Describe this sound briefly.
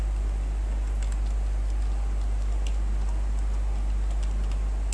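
Computer keyboard keystrokes: scattered, irregular light clicks of typing over a steady low hum.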